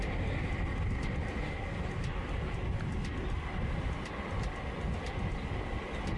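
Wind and tyre rumble from a road bike rolling along asphalt, picked up by a bike-mounted action camera, with a thin steady high whine and faint regular ticks about twice a second.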